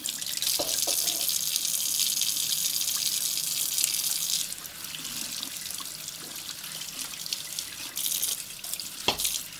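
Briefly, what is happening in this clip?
Kitchen tap running into a porcelain sink, the stream splashing over metal lantern burner parts as they are rinsed and brushed, louder in two stretches as the parts are held under the flow. A few sharp knocks cut through, two of them louder than the water.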